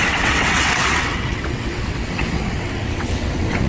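Metal shopping cart rolling over asphalt, its wheels and wire basket rattling, loudest in about the first second, over a steady low rumble.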